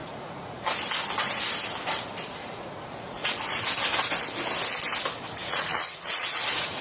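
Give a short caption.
Hunter Original oil-bath stack-motor ceiling fan running at speed: a steady low hum under irregular gusts of rushing air from the spinning blades.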